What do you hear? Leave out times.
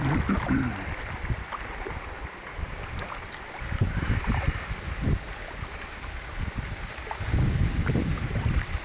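Water sloshing and lapping around a homemade bamboo kayak on a river.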